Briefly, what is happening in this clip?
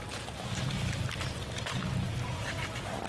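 Tamarind curry bubbling at a boil in a clay pot while crisp fried papads are dropped in, with many sharp crackles and clicks from the brittle pieces.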